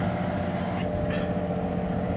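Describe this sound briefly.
Military combat boat engines droning steadily. The drone carries several held tones over a hiss of water and wind.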